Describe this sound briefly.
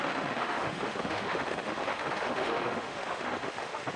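BMW F800GS motorcycle's 798 cc parallel-twin engine running steadily while riding through rock-cut tunnels, mixed with wind noise on the microphone.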